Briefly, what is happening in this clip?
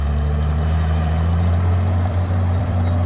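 Heavy diesel engine of earthmoving machinery running, its pitch dipping and rising as the load changes.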